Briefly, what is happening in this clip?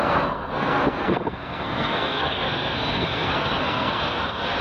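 Boeing 787-8 Dreamliner jet airliner on final approach, its engines giving a steady loud rushing roar as it comes in low.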